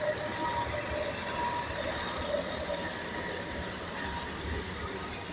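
Fiat 480 tractor's three-cylinder diesel engine running steadily under load, belt-driving a thresher that is being fed dried crop.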